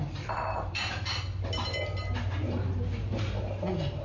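Kitchen cookware clattering: a run of clinks and knocks of metal utensils and dishes being handled, with another knock later, over a steady low hum.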